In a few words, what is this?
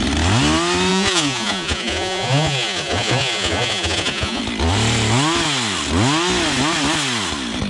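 chainsaw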